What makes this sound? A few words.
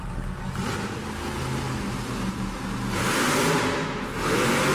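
RC monster truck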